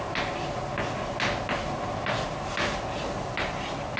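Chalk tapping and knocking against a blackboard as an equation is written: about eight sharp taps, unevenly spaced.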